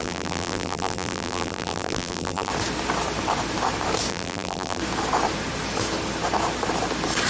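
Marker writing on paper: faint, short scratchy strokes in an irregular run.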